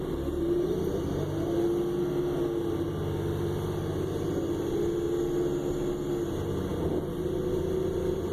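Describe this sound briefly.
2009 Orion VII transit bus running along the road, heard from inside the passenger cabin: engine and drivetrain drone with a steady tone that rises and falls slightly in pitch as the bus speeds up and eases off.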